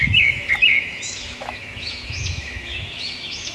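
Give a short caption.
Small birds chirping and singing: many quick arching notes repeated over and over.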